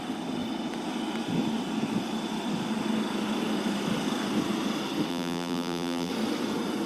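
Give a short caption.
Renfe electric multiple-unit train moving past a station platform, its running noise steady throughout.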